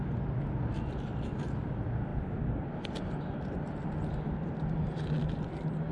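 Steady rumble of road traffic with a low engine hum, and a few light clicks as gloved hands pick through rusty metal debris clinging to a fishing magnet.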